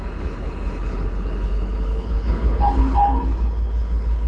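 V/Line N class diesel-electric locomotive N469, its EMD 12-cylinder two-stroke engine running as it hauls a passenger train in, growing louder as it draws near. A short double tone sounds about three seconds in.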